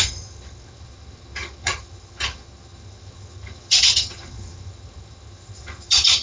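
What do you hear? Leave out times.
Click-type torque wrench tightening connecting-rod cap bolts to 43 ft-lbs.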